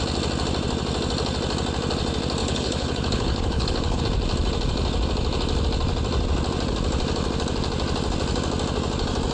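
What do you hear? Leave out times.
A small engine running steadily.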